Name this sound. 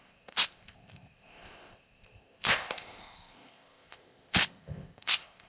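suppressed pistol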